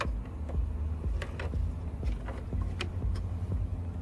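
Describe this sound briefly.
A scatter of light clicks and taps as a rubber-and-metal coolant line and its plastic end fitting are handled against a truck's perforated metal step, over a steady low rumble.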